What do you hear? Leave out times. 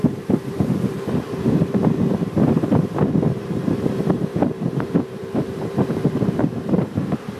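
Jet boat running fast on a river: heavy wind buffeting the microphone over the boat's steady engine drone and rushing water.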